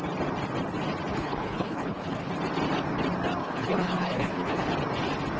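Contender 27 center-console boat under way: its outboard motors run steadily under a constant rush of wind and water.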